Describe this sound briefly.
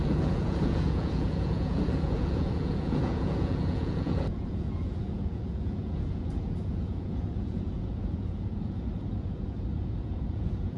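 Train running on the track, heard from inside the passenger car.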